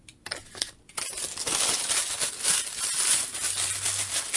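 Crinkling and rustling of packaging being handled. There are a few light clicks about half a second in, then continuous crinkling from about a second in.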